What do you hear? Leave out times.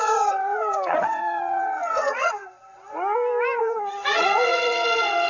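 Several canines howling at once in long, wavering, overlapping howls.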